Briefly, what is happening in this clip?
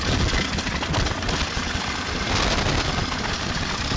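An electric guitar, recorded straight through its line output, and a drum kit, picked up by an overhead microphone, being dragged over wet asphalt.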